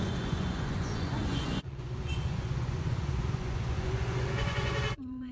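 Loud road traffic noise: vehicle engines running close by with a heavy, steady rumble, which dips for a moment about one and a half seconds in.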